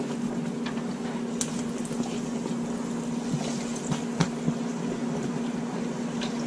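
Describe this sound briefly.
Hot oil in an electric deep fryer sizzling and bubbling, with scattered small pops, as breaded whiting fillets are lowered in to fry.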